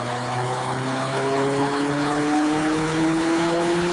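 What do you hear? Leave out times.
Car engine in a full-throttle pull on a chassis dynamometer, its note climbing steadily as the revs rise.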